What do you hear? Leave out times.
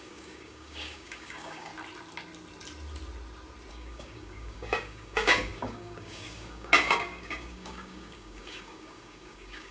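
Handfuls of cooked greens squeezed out over an aluminium pot, the wrung-out water splashing and dripping back into the pot.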